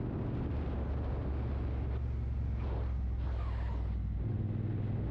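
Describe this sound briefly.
2017 Triumph Bonneville Bobber's 1200 cc parallel-twin engine running under way through an aftermarket British Customs turn-out exhaust, its note stepping up and down several times as the throttle changes.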